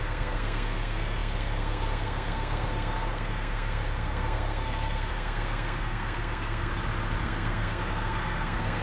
vancouver, beatty street, fire brigade
three fire waggons block the street, motors running
soundmap international
social ambiences/ listen to the people - in & outdoor nearfield recordings